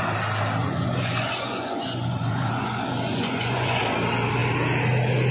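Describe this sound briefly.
Diesel engines of heavily loaded cargo trucks running as they creep past at low speed.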